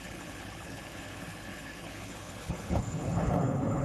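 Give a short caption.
Steady hum of a rooftop gas package unit's inducer motor.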